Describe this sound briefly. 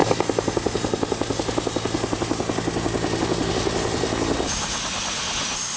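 Helicopter running, starting abruptly.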